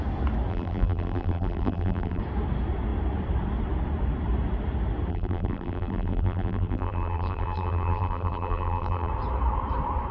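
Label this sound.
siren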